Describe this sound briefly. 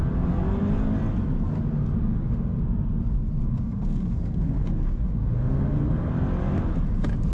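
Subaru BRZ's 2.0-litre flat-four engine heard from inside the cabin, its pitch climbing and dropping back again and again as the car is driven hard along a winding road. Steady road and wind noise runs underneath.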